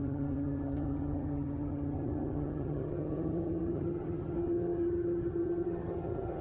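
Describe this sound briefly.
Porsche 911 GT3's naturally aspirated flat-six at full throttle, heard from inside the cabin over steady road and tyre noise.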